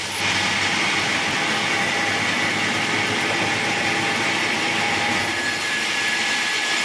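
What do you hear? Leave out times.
Sawmill band saw running and cutting through a log.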